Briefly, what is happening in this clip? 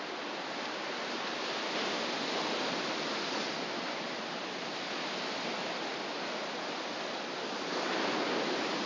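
Ocean surf washing steadily onto a beach.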